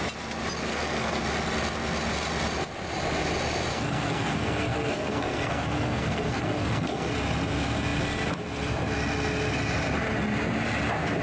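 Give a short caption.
Caterpillar 320D2 hydraulic excavator working: its diesel engine runs under load with a steady note that shifts in pitch a few times. The bucket scrapes through crushed rock and gravel, with rattling and clanking from the machine.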